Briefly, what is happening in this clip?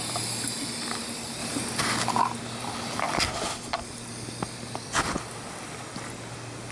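Underwater recording: a steady muffled water hiss with scattered sharp clicks and knocks, some from handling of the camera.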